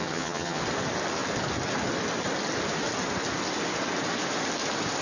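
Heavy rain pouring down on a wet street, a steady, even hiss.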